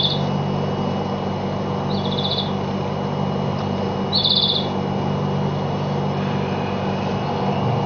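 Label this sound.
bird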